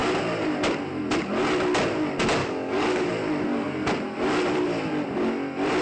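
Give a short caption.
Ford Mustang V8s, a Shelby GT500 among them, revved hard over and over.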